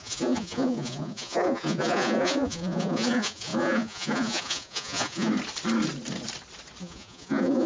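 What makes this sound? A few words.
puppy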